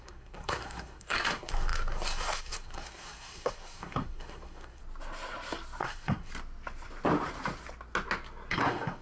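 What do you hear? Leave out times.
Hands opening a trading-card box and pack: cardboard and wrapper rustling and crinkling.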